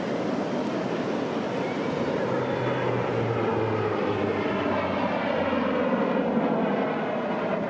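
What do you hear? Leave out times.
A fixed-wing aircraft's engines heard in flight.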